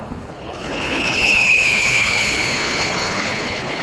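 Military jet passing close, its engine noise swelling about a second in, with a high whine that slides down in pitch as it goes by.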